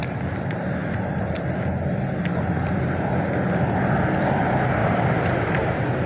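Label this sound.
vehicle engine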